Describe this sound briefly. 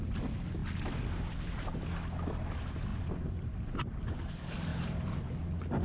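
Jet ski engine running with a steady low hum, under wind buffeting the microphone and water noise.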